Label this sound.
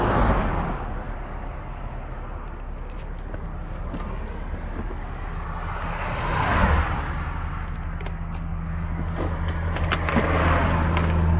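truck engine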